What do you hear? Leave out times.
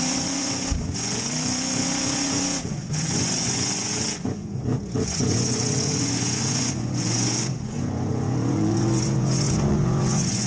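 Demolition derby car's engine revving up and dropping back over and over as it is driven hard, heard from inside the gutted cabin. A loud high hiss runs over it, broken by short gaps.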